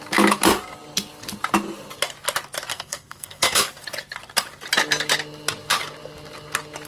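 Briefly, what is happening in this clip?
Hard plastic toy parts clicking, knocking and rattling as they are handled and snapped together.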